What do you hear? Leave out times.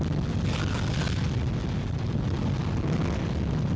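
Schwarzkopf Wildcat steel roller coaster car running along the track: a steady loud rumble of the wheels on the rails.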